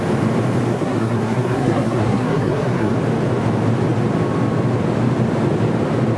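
Steady wind noise on the microphone over the low, even rumble of a container ship's deck, with a faint steady whine.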